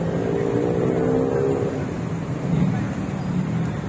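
Street traffic noise: car engines running with a steady low hum, mixed with people's voices.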